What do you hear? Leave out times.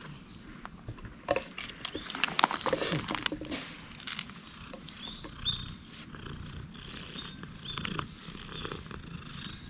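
A domestic cat purring steadily while it is brushed.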